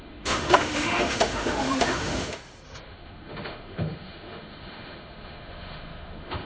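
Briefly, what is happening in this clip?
Market-stall sounds: a low background with a few scattered knocks and clatters.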